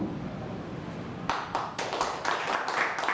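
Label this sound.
applause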